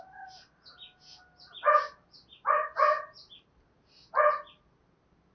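Small birds chirping in quick, short high notes, with four short, louder animal calls about two, three and four and a half seconds in, the middle two close together.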